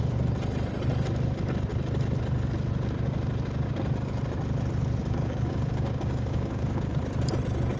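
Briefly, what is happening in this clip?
Boat engine idling: a steady low hum that holds its pitch.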